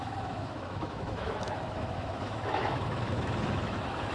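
A motor scooter's engine running as it rides over a dirt track, with a diesel tractor's engine coming toward it and getting louder from about halfway through.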